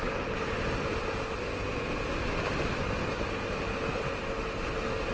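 Yamaha 125 cc motorcycle cruising steadily at road speed: a steady engine drone with a held tone, over wind and road rumble.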